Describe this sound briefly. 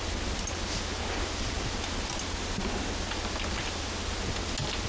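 A few scattered light clicks from a computer mouse and keyboard.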